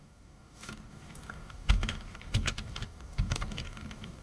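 Typing on a computer keyboard: a run of irregular keystrokes that starts about two seconds in, after a near-quiet opening.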